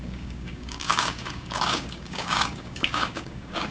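A person chewing a crunchy mouthful of fresh leafy greens with fried fish, the crunches coming in short bursts about every two-thirds of a second.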